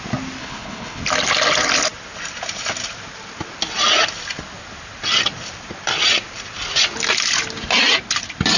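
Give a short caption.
Rice being washed by hand in a metal pot of water: irregular swishing and splashing as the grains are rubbed and stirred.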